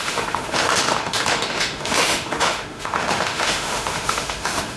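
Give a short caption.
Crinkling and rustling of a bag of coconut sugar being handled and opened.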